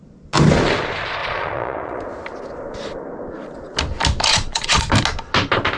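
A single .308 rifle shot about half a second in, its report rolling away and fading over the next few seconds. Then comes a quick run of sharp metallic clacks as the rifle is handled at the window.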